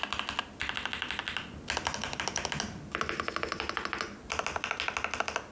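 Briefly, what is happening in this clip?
Typing sound test on a Yunzii IF98 gasket-mounted mechanical keyboard, stock, with factory pre-lubed Gateron G Pro switches and thick PBT keycaps. Fast runs of key clacks, broken by short pauses now and then.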